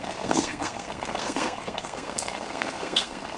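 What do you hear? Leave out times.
Food sizzling in a pan or pot while a utensil stirs and clinks against it.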